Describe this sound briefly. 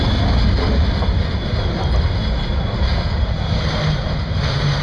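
Freight train's last covered hopper car rolling past on jointed track, its wheels rumbling on the rails.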